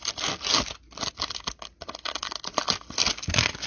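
Foil wrapper of a Panini Optic trading card pack being torn open and crinkled by hand, a quick irregular run of crackling rustles that stops near the end.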